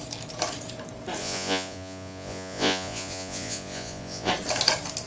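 Hard plastic clicks and taps from a Wave W.H.A.M. Helldiver action figure and its Gatling gun accessory being handled and posed, separate clicks about a second apart, coming faster near the end.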